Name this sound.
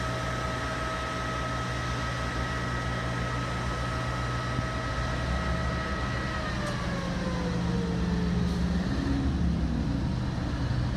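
diesel railcar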